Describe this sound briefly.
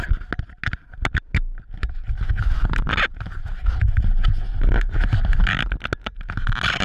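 Jeep CJ5 driving, heard from a camera mounted low by the rear suspension: a rumble of road and wind noise with frequent sharp, irregular knocks and rattles.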